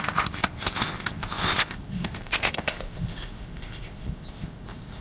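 A foil trading-card pack, a Panini Donruss soccer hobby pack, being torn open and crinkled by gloved hands. The tearing and crinkling is busiest in the first two seconds, then it turns to fainter rustling as the stack of cards is drawn out.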